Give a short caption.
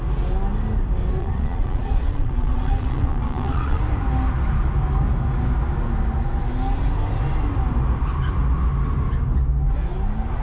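A car's engine heard from inside the cabin while drifting, its revs rising and falling over and over under a heavy steady rumble, with tyres skidding on the track surface.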